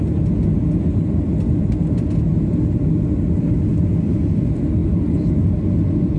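Steady, loud low rumble of a Boeing 737-800 heard from inside the passenger cabin: engine and airflow noise, unchanging throughout.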